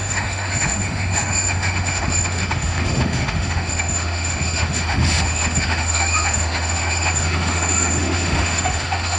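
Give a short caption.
Heavy diesel engine of a bulldozer working, a steady low drone with a steady high whine over it.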